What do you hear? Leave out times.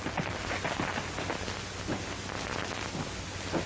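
Steady hiss and low hum of an old film soundtrack.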